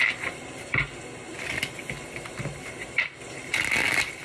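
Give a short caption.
An oracle card deck being shuffled by hand: several short bursts of cards riffling and snapping, with pauses between.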